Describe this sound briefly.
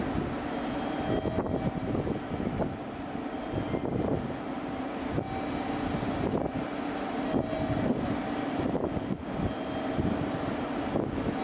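Train station platform ambience: a steady loud rumble of rail traffic under the station roof, with scattered knocks and short tones now and then.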